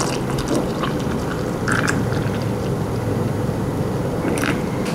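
Cold water poured from a jug into a mug of powdered cocoa mix: faint trickling and splashing, with a few small splashes.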